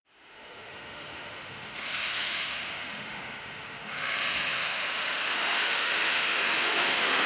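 Steady background din of a building site under construction, a noise of machinery and work with no clear rhythm. It gets louder in steps, about two seconds in and again about four seconds in.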